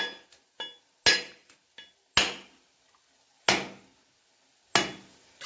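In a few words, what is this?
coconut cracking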